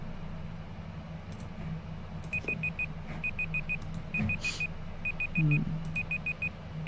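Countdown timer alarm beeping as the time runs out: quick groups of four short high beeps, about one group a second, starting about two and a half seconds in. A low steady hum and a few faint clicks lie underneath.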